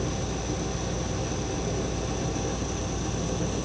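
Hardinge HLV-H super-precision toolroom lathe running steadily under power with the power crossfeed engaged: an even mechanical hum with a thin, steady high whine.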